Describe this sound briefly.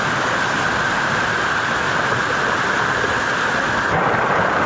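Mountain creek water rushing and churning over rocks right at the microphone, a steady loud rush.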